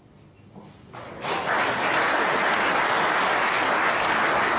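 A snooker cue tip clicks against the cue ball and balls knock together softly about a second later. Then audience applause swells up and runs on loudly for a good shot.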